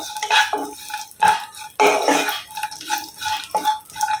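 Plastic slotted spatula stirring slivered almonds and cashews in ghee in a nonstick kadai: irregular scrapes and light knocks against the pan, the strongest about two seconds in.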